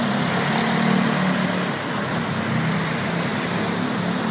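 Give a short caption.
Dense rush-hour road traffic: a steady wash of engines and tyres.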